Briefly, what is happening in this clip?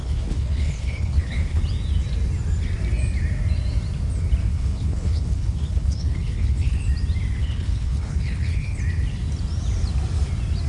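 Woodland birds chirping and calling, many short scattered calls over a steady low rumble.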